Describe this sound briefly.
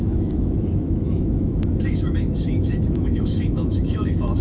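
Jet airliner engines and cabin noise heard from inside the cabin during the takeoff roll and climb-out: a loud, steady roar that eases slightly as the plane climbs.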